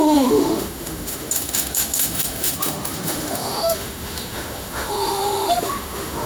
Different perspectives: II A - Torre D'arese, Italy - life in the village - II - perspective A
a hen with her kids in the grass. A small dog close by has learnt to act, behave and to bark in a similar way to all the other chickens